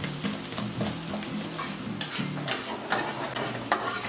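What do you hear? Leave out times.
Chopped onion, garlic and chili sizzling in hot oil in an aluminium wok, stirred with a metal spatula that scrapes the pan in repeated strokes.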